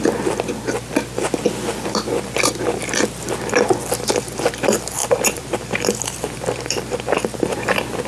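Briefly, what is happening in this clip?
Close-miked chewing of crisp chocolate pieces from a chocolate-coated bread ring: many small, irregular crunches and mouth sounds.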